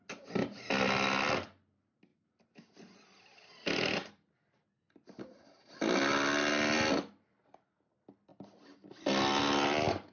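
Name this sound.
power tool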